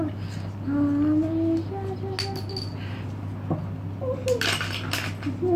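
A young child humming and vocalizing in short pitched phrases while a handful of colored pencils click and rattle together in her hand. There is a sharp clink about two and a half seconds in and a longer rattle near five seconds.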